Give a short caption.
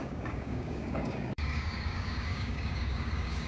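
A JAC semi-truck's 340 hp diesel engine running under a 25-tonne load, heard mostly from inside the cab as the truck drives, its pitch rising and falling as it pulls and changes gear.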